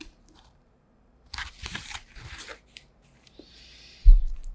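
Pages and cover of a hardbound Bible rustling and scraping as it is handled and lowered, then a deep thump near the end.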